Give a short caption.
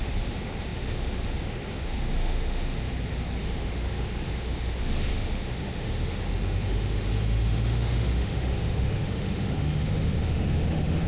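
Volvo B9TL double-decker bus heard from its upper deck while driving: a steady low rumble of the diesel engine and road, the engine note rising and falling as the bus pulls and eases off.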